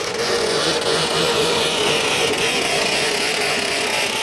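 Longtail racing boat's engine running flat out at a steady high pitch as the boat skims past, with a high hiss alongside.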